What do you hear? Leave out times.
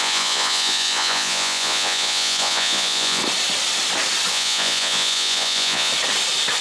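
Steam train hissing and running, a loud steady hiss.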